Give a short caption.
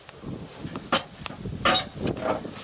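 Rustling of tall grass and footsteps as people work around an old car body, with a few short sharp knocks or scrapes.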